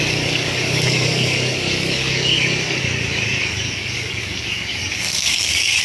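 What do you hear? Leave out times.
Outdoor rural ambience.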